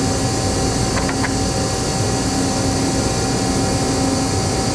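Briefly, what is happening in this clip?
Steady, loud hum and air rush of industrial machinery running under power, with a low tone that wavers on and off.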